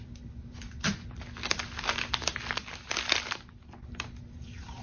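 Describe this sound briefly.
Brown kraft paper bag being handled, folded and creased by hand: irregular crinkling and rustling that comes and goes with short pauses.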